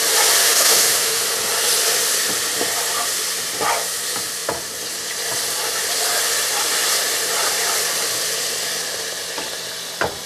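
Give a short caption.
Sugar syrup hitting a hot pan of toasted whole-wheat flour, oil and butter, hissing and sizzling loudly as its water flashes to steam, while the mix is stirred with a wooden spoon in a stainless steel pot.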